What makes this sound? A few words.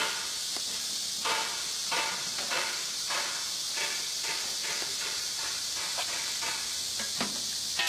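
hand tool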